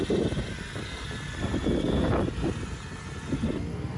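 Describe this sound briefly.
Small youth dirt bike engines running over a steady low rumble.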